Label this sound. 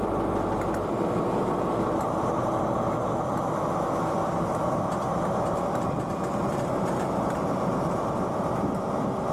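diesel locomotive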